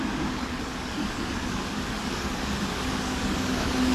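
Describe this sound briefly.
Madrid Metro Serie 2000 electric train running through an underground station: the rumble of wheels on rail builds as it comes out of the tunnel, over a steady motor hum.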